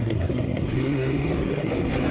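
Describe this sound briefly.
2011 Yamaha TW200's single-cylinder four-stroke engine running under way on the road. Its pitch climbs several times as it accelerates through the gears.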